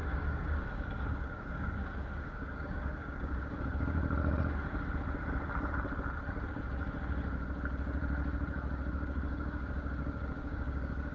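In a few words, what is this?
motorcycle engine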